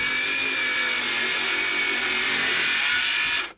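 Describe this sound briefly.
DeWalt cordless circular saw running and cutting across a 2x4, a steady whine that dips slightly in pitch as the blade bites into the wood.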